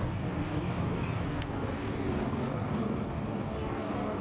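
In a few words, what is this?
propeller airplane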